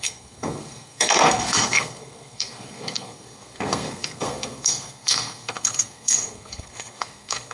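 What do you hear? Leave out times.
Electric drill with a socket bit undoing 13 mm bolts on a washing machine's base, running in short bursts with scattered clicks and knocks of the tool between.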